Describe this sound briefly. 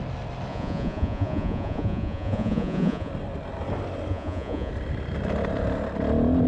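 Beta RR 300 single-cylinder two-stroke motorcycle engine revving under throttle, its pitch climbing and dropping again and again as the throttle is opened and shut, with brief dips where it comes off the throttle.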